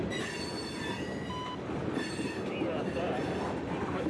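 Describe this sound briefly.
A loaded freight train of covered grain hoppers rolling past at speed, a steady dense rumble of steel wheels on rail.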